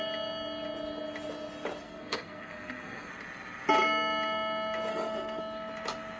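Gold Cup Japanese pendulum wall clock's gong struck once as the minute hand is turned to the half hour by hand, its tone ringing on and slowly dying away. At the start the ring of the previous strike is still fading, and a few light clicks come between the strikes.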